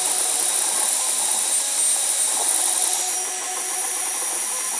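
Alfawise U20 3D printer running while printing a calibration cube: a steady mechanical whir with a high whine, changing slightly about three seconds in.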